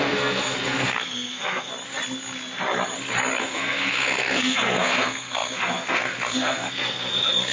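Radio-controlled HK Assault 700 helicopter in flight: a steady high whine under a rush of rotor noise that swells and fades every second or so.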